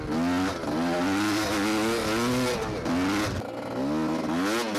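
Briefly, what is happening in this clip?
GR7 250 two-stroke enduro motorcycle engine on the move, its pitch climbing and dropping again and again as the throttle is opened and closed, with frequent short knocks from the bumpy ride.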